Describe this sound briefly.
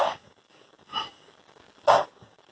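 Handling noises from hands working with a plastic syringe and cloth.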